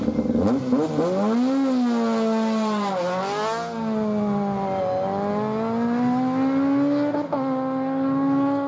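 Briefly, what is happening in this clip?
Honda Civic race car's four-cylinder engine held at steady revs.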